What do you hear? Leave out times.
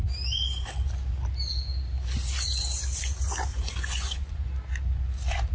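A macaque eating a ripe mango: scattered wet chewing and smacking clicks. Several short, high, falling chirps sound over a low steady rumble.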